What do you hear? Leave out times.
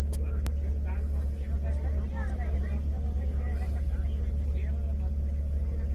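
BMW E36 320i 24-valve straight-six idling steadily while the car waits at a hill-climb start line, heard from inside the cabin.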